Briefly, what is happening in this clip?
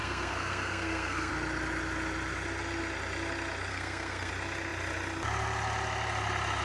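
New Holland 3600-2 tractor's three-cylinder diesel engine running steadily while it pulls a cultivator through ploughed soil.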